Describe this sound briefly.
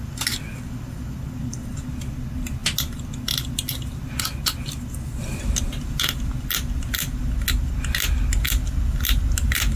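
Irregular sharp clicks and small scrapes of a hobby knife and fingers working a small hard-plastic model kit part, at a low level.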